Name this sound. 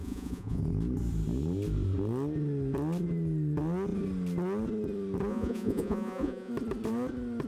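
car engine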